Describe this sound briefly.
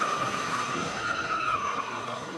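Automatic car wash gantry spraying the car.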